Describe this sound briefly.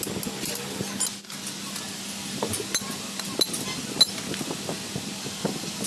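Irregular sharp metal clinks and taps as rivets and tools are handled on a clutch disc resting on a steel stand, over a steady low hum.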